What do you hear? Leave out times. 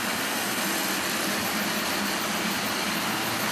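Hornby model trains running on the layout: a steady whir and rumble of model locomotive motors and wagon wheels on the track as a 9F hauls a long rake of mineral hoppers by.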